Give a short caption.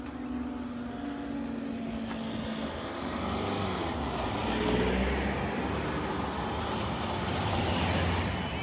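Road traffic at a level crossing: car engines and tyre noise building up as vehicles move.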